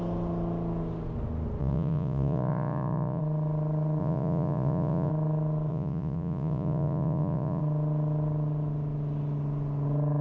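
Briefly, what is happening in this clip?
A car engine driven through the gears: the revs climb, drop sharply at gear changes a few times, and hold steady at cruising revs in between.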